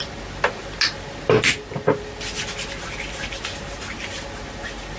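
Several sharp clicks from handling a small flip-top plastic bottle of hand gel, the loudest two in quick succession about one and a half seconds in. Then hands rub together with a faint, steady swishing.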